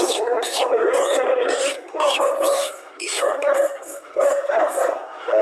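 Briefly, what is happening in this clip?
Rajapalayam puppies whining and yelping among rapid sharp clicks.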